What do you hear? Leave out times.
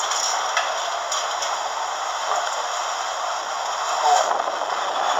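Steady rushing noise with faint crackle, even throughout.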